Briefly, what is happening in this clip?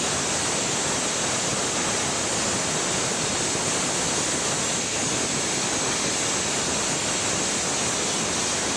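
Glass-blowing lathe burner hissing steadily, its large flame heating a glass tube held between the lathe's chucks.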